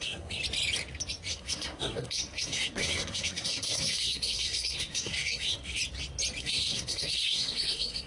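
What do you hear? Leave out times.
A flock of lovebirds chattering: dense, unbroken high-pitched chirping and twittering from many birds at once.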